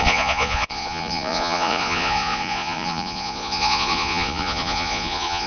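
A flock of sheep bleating, many calls overlapping, with a brief break about a second in.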